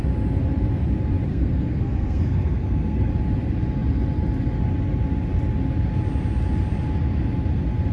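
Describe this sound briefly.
Steady cabin noise of a jet airliner in flight on its descent to land: rushing air and engine noise over a deep rumble, with a constant engine hum.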